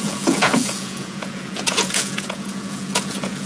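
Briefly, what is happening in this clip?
Nissan Navara's engine running at a steady low speed, heard from inside the cab as it creeps along a rough bush track, with a few sharp knocks and clatters from the vehicle jolting over the ground.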